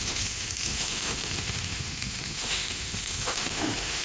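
Vegetables sizzling in a perforated grill wok over a campfire, with a dense crackle of small clicks as metal tongs turn them in the pan.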